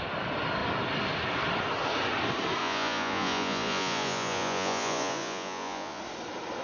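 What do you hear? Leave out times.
Jet engines of a Ryanair Boeing 737 on final approach, passing low overhead.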